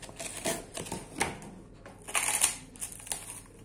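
Puffed rice cake being bitten and chewed: a series of dry, crackly crunches, the loudest about two and a half seconds in.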